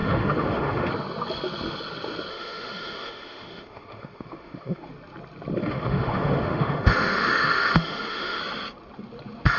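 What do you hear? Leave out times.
Scuba diver breathing through a regulator underwater: each inhale hisses through the demand valve and each exhale comes out as a rush of bubbles.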